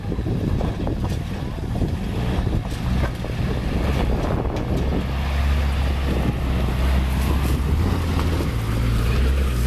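Nissan Patrol 4WD engine working at low speed as the vehicle crawls up a steep rocky hill climb. Its low drone grows louder from about five seconds in as it comes close.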